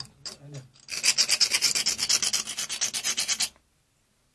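Rusty steel water pipe being scrubbed by hand with rapid back-and-forth strokes for about two and a half seconds, then stopping: cleaning the corrosion off the pipe around a leak before gas welding it.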